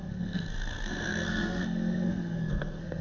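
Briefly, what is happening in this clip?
Dirt bike engine running, the throttle opening and closing so the engine note rises and falls, with a few sharp clicks and knocks mixed in.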